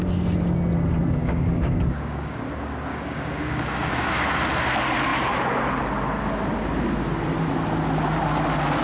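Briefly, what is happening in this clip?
Ferrari sports-car engines revving and accelerating, the pitch climbing and dropping again and again, in a string of separate clips. The first is heard from inside the cabin.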